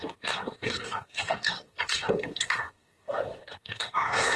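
Close-miked wet chewing and lip-smacking of a mouthful of rice and fish-head curry eaten by hand, short smacks about two or three a second. They pause briefly about three seconds in, then come denser near the end as the next handful goes in.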